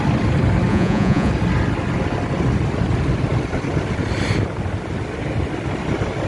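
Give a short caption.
Diesel farm tractor engines running steadily as a line of tractors gathers.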